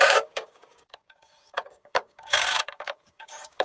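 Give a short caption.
Cordless drill boring and driving screws into wood, in many short bursts with silent gaps between them.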